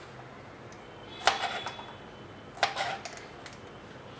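Two sharp clicks about a second and a half apart as okra is handled and cut against a plastic vegetable-cutting board with a toothed blade.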